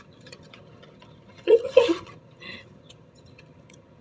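Spatula and fork clicking and scraping lightly against a metal baking tray as a large whole roasted fish is lifted to turn it over. A short vocal sound about one and a half seconds in is the loudest thing, followed by a brief high squeak.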